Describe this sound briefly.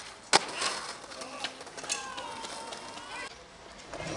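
Skateboard on concrete.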